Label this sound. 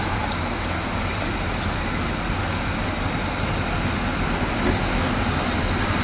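diesel locomotive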